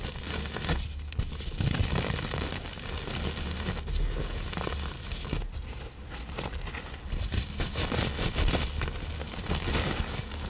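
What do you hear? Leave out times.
Reformed blocks of pressed iron oxide powder and cornstarch being crushed, crumbling with a dry, crackling crunch that swells and eases in waves.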